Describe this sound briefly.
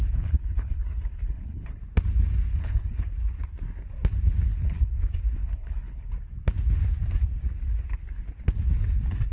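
Daytime aerial fireworks shells bursting overhead.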